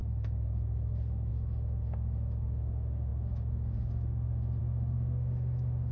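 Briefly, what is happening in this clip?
Muffler-deleted Toyota 2UZ-FE 4.7-litre V8 of a fourth-generation 4Runner running under light throttle while driving, a steady low drone heard from inside the cabin.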